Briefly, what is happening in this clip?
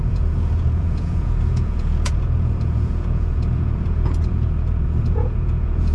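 A heavy truck's engine and road noise heard from inside its cab as the truck drives off on a wet road.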